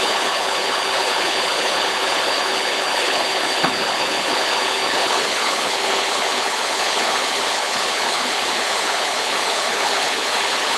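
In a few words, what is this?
table saw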